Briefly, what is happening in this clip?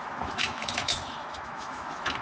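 Light clicks and clinks of a Keihin CDK II carburetor and its small metal parts being handled and fitted back together over a plastic parts tub, with about half a dozen sharper knocks scattered through.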